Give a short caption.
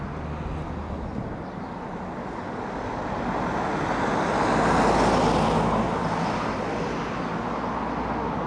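Road traffic going by.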